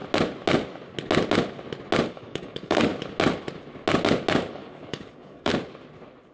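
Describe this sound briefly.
A 100-shot, 1-inch Triplex TXB574 Sky Event firework cake firing.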